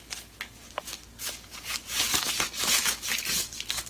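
Thin disposable plastic gloves being handled and pulled on: soft crinkling that builds up in the second half, after a few light clicks.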